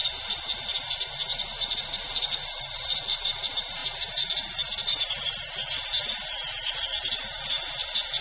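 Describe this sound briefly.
Brazing torch flame hissing steadily as it heats a copper joint at a refrigerant filter-drier.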